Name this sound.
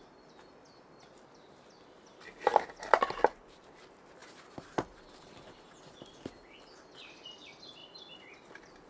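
stones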